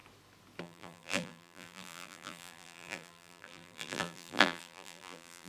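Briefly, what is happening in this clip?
Plastic cover of a Surestop remote water switch being pressed and clicked onto its wall box by gloved hands: a handful of short, sharp clicks and knocks spread out, with faint rubbing of gloves on plastic between them.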